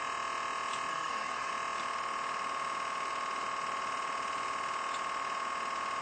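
Steady electrical whine: several unchanging high-pitched tones, one much stronger than the rest, over a faint hiss.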